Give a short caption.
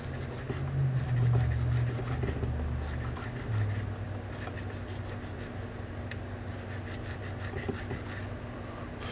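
A hand stone rubbed in quick short strokes over the steel of a Webley revolver, smoothing the top of a pin left as a rivet.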